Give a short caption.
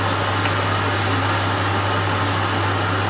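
Bush WMNB712EW washing machine starting its first rinse: a few clicks.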